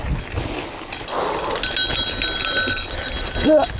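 A gravel bike on a rough dirt fire road, with gravel crunch, knocks and wind rumble on the microphone. A steady high-pitched tone sounds for about two seconds in the middle, and the rider gives a short voiced exclamation near the end.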